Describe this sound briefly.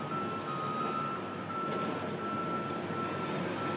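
Backup alarm on construction machinery beeping steadily at one pitch, over the low rumble of diesel engines.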